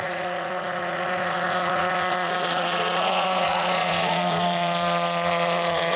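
Electric Hacker A150 motor and pusher propeller of a giant-scale RC MTOsport autogyro droning steadily on a low pass. It grows louder to about four or four and a half seconds in, then drops slightly in pitch as it goes by.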